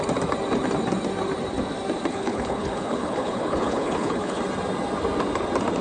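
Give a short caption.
Ride-on miniature railway train rolling along the track: a steady rumble of steel wheels on rail with rapid clicking over the rail joints and a steady gear whine from the electric drive.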